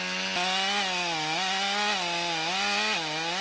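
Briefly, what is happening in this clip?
Gas chainsaw cutting into the trunk of a large standing tree at full throttle, the engine pitch wavering up and down as the chain loads in the wood.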